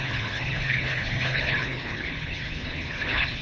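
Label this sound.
propeller aircraft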